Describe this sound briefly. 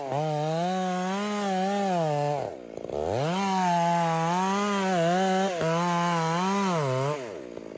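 Two-stroke chainsaw cutting a felling notch into a large tree trunk. It runs steadily under load.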